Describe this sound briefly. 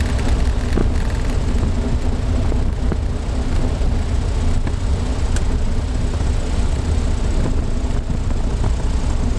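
Ercoupe light aircraft's piston engine and propeller running at full takeoff power, a loud steady drone heard from inside the cockpit.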